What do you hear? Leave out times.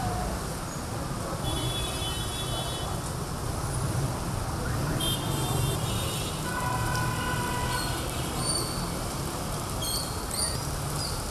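Steady noise of heavy rain and wet street traffic.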